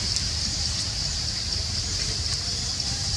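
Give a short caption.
Outdoor forest ambience: a steady high-pitched drone over a low rumble, with a few faint ticks.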